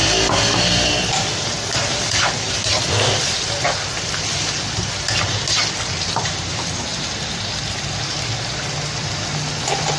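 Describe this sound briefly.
A cooking utensil stirs vegetable gravy in a non-stick wok.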